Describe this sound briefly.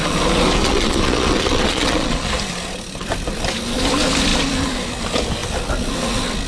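Bicycle ridden over a gravel road: a steady rumble of wind and rolling tyres, with scattered sharp clicks and knocks.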